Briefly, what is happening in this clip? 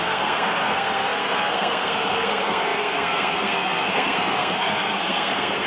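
A large football crowd in a packed stadium stand: a steady, dense roar of many voices.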